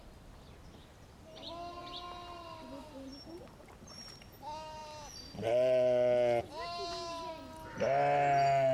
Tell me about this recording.
Moutons au jardin François, Zoom H6 et micros Neumann